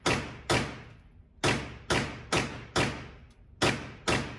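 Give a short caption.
Draco AK-pattern pistol in 7.62×39mm fired in rapid semi-automatic shots, about a dozen in three quick strings with brief pauses between them.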